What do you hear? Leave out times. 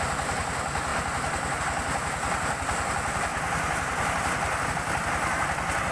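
Diesel-powered corn sheller running steadily under load: engine and threshing drum making a loud, continuous mechanical noise as corn is fed in and shelled kernels pour out.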